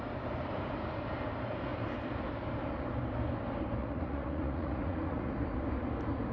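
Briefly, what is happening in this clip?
Boeing 737's jet engines, heard as steady jet noise while the airliner rolls out along the runway after landing.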